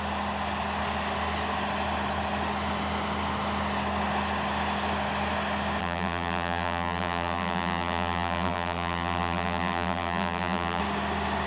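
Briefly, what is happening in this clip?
The diesel engines of an Allis-Chalmers HD-11 crawler and a Caterpillar D6 dozer run steadily, pulling as the two machines push a pile of dirt and brush together.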